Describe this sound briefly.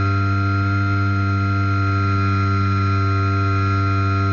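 Electric motor and spinning propeller of a HobbyZone Super Cub RC plane in flight, heard close up from a camera mounted on the plane. It gives a steady hum with a high whine above it and holds an even pitch throughout.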